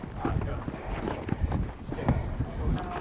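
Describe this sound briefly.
Soldiers' boots moving quickly over hard, dusty ground, an irregular patter of footfalls with equipment knocking and rattling, and faint voices in the distance.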